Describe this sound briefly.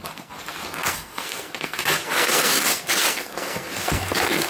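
Brown kraft packing paper being pulled out of a cardboard box and crumpled by hand: a long run of loud, irregular rustling and crinkling, with a few knocks from the box being handled.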